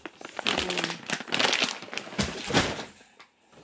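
A bag of dry dog food rustling and crinkling as it is handled, in irregular bursts, with a heavier thump about two seconds in.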